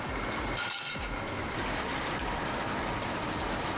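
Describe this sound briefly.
Street-food cooking: a steady hiss from gas wok burners and hot oil.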